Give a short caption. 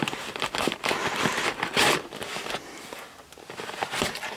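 Cardboard mailer being torn and pulled open by hand.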